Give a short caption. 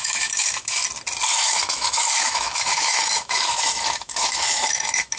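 Ice cubes rattling and clinking against a cup. A few light taps and clicks come first.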